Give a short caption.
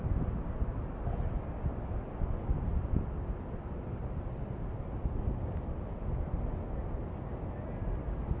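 Wind buffeting a body-worn camera's microphone outdoors.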